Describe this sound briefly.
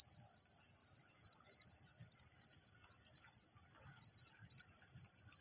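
Insect chorus.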